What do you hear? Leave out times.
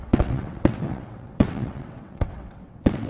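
Aerial fireworks shells exploding in a rapid barrage: dozens of sharp, loud bangs, often two or three close together, each trailing off in a rumbling echo.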